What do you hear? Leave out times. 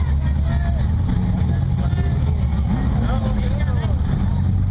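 Competition rock buggy engine running with a steady low drone, with spectators' voices and shouts over it.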